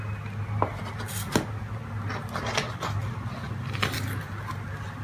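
Cardboard gift box being handled and its lid lifted off: several sharp clicks and short scrapes of card against card, over a steady low hum.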